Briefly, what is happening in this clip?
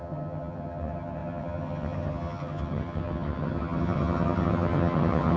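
Heavy trucks' diesel engines running as they drive past, in several short passes cut together, each ending abruptly. The first, loudest pass carries a steady engine note; the later ones swell gradually as each truck approaches.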